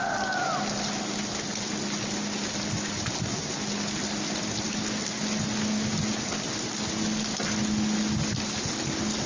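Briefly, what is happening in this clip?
Freezing rain and pea-sized hail falling in a thunderstorm, heard as a steady fine hiss with many small ticks.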